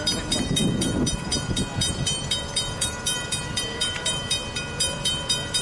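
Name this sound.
crossing bell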